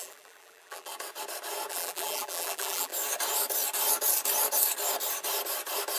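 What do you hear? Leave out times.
Abrasive sharpening plate on a fixed-angle knife sharpener's guide rod, scraping back and forth along a steel knife blade's edge in rapid strokes. The scraping stops a few times for short breaks.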